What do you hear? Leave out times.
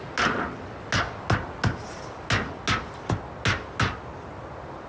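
A blade chopping small pieces of wood on a log chopping block.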